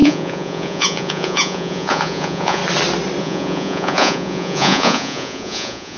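A small plastic toy ball knocking and tapping on a plastic high-chair tray in a scattered series of light clicks, after a short rising vocal squeal that ends right at the start.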